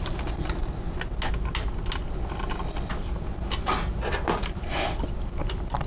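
Plastic parts and ratcheting joints of a Maketoys Howling Meteor transforming robot figure clicking and snapping as it is handled, in scattered sharp clicks over a low steady hum.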